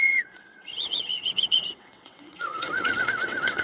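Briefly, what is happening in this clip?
A pigeon keeper whistling to his flying flock: several warbling, trilled whistle phrases in a row, the pitch wavering quickly up and down and stepping between a lower and a higher note, with short breaks between phrases.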